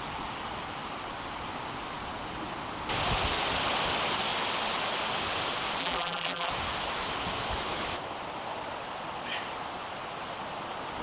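Steady rushing noise of wind blowing through the woods. It grows louder and brighter for about five seconds from roughly three seconds in, then drops back.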